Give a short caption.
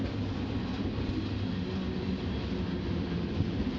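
Freight train running, heard from on board: a loud steady rumble of wheels on rail, thick with clicks and rattles.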